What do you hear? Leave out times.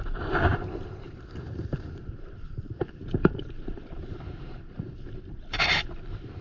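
Water lapping and splashing around a stand-up paddleboard as it is paddled.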